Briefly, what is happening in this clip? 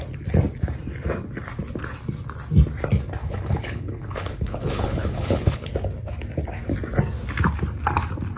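American Staffordshire Terrier eating hamburgers: chewing and biting, heard as a run of irregular clicks and smacks.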